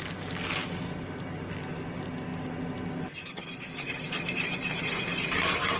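A spatula scraping and stirring shredded cheese into a thick cream sauce in a stainless steel skillet, in rubbing strokes against the metal. The strokes come thicker from about halfway through, over a low steady hum.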